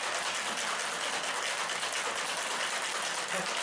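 Ice cubes rattling rapidly inside a stainless steel cocktail shaker being shaken hard, a dense, steady clatter.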